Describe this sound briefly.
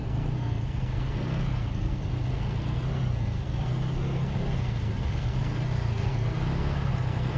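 Car engine and road noise while driving slowly in traffic: a steady low drone that rises and falls slightly in pitch.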